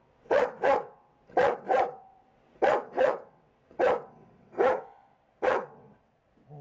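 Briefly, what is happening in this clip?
Dog barking in short, sharp, loud barks, many in quick pairs.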